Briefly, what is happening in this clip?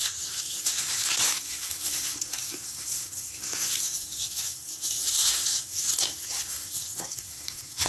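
Wild herbs being pulled up by hand: faint rustling of foliage and dry leaf litter, with several sharp snaps and tearing of stems at irregular intervals.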